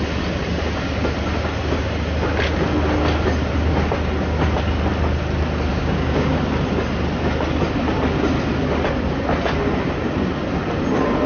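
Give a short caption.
Rake of passenger coaches behind West Country class steam locomotive 34092 rolling past close by, wheels clicking over rail joints.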